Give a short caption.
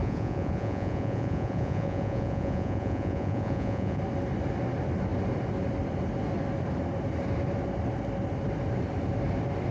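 Madrid Metro Line 7 train running through a tunnel, heard from inside the passenger car.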